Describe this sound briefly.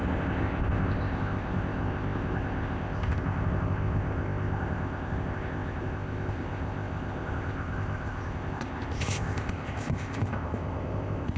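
Steady low road and engine rumble heard inside a moving car's cabin.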